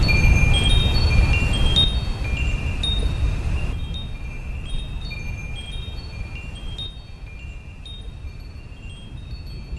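Chimes tinkling: scattered high, bright ringing notes over a soft hiss, growing fainter in steps until faint by the end.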